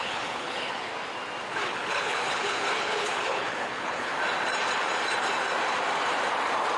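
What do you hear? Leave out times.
Street traffic.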